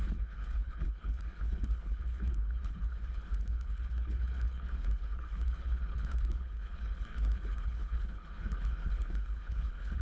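Cozy Mk4's pusher piston engine and propeller running steadily while the aircraft rolls on the ground, heard from inside the cockpit as a constant low drone. Frequent faint, sharp clicks sound over it.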